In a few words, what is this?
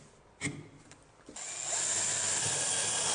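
drill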